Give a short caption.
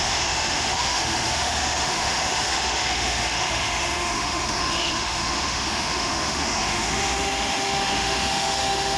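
Several diesel tractor engines, Massey Ferguson and Fiat, running steadily under load as tractors hitched in a chain haul a heavily loaded sugarcane trolley through soft ploughed soil.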